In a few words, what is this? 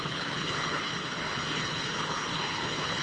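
jet engine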